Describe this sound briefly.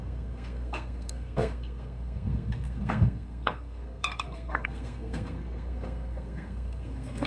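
Small ceramic sushi plates and chopsticks clinking and knocking as the plates are picked up and set down on a wooden counter. The sharp clinks come at irregular moments, a handful in all, over a steady low hum.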